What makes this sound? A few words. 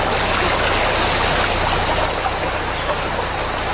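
creek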